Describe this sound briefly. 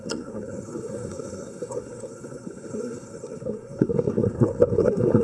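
Underwater sound picked up by a diving camera on a reef.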